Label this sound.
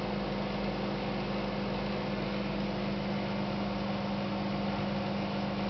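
aquarium pump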